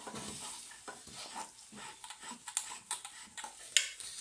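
Dishes being washed by hand at a sink: a sponge rubbing on a glass jar, with scattered light clinks and knocks of dishware and a sharper knock near the end.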